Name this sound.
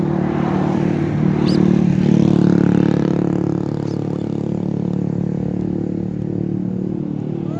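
traffic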